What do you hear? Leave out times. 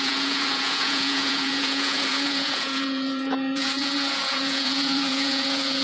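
VacMaster VWM510 wet/dry garage vacuum running steadily with a strong motor hum and hiss of air, its hose nozzle sucking up shattered oven-door glass.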